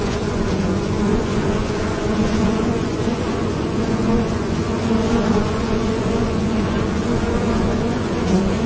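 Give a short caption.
Many honeybees buzzing at their hive entrance as they come and go: a steady, unbroken hum of wingbeats.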